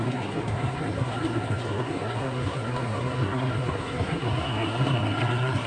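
Spinach-and-paneer fritters sizzling steadily as they deep-fry in hot oil in a kadai, over a low steady rumble.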